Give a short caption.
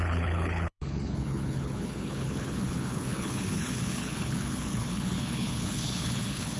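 Light helicopter coming in to land.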